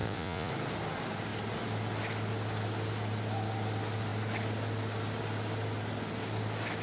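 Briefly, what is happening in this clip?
Small engine on a wheeled concrete-pour machine running steadily, a constant low hum.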